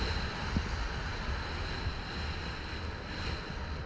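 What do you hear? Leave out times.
A vehicle's engine running steadily while on the move, with gusty low rumble of wind on the microphone and a few short knocks.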